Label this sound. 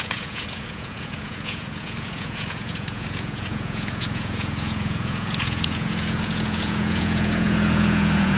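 vehicle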